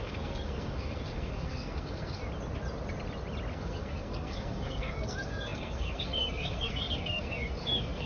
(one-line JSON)
{"title": "Güímar, Santa Cruz de Tenerife, España - Chamoco", "date": "2013-03-23 11:30:00", "description": "Birds and wind in Barranco de Badajoz (Chamoco) with Sound Devices 702 with rode NT55 binaural.", "latitude": "28.30", "longitude": "-16.46", "altitude": "434", "timezone": "Atlantic/Canary"}